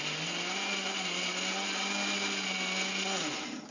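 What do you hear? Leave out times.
Electric mixer grinder with a stainless steel jar grinding coconut and dried red chillies into masala.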